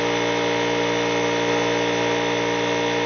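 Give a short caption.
A power sander running steadily without a break.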